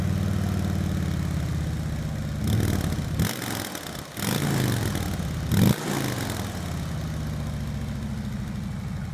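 2019 Harley-Davidson Ultra Limited's Milwaukee-Eight 114 V-twin, on stock intake and exhaust, idling just after startup. It is revved three times in quick succession in the middle, then settles back to a steady idle.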